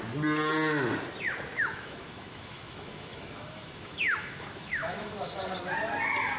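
A cow moos once, a single call of about a second that falls slightly in pitch at the end.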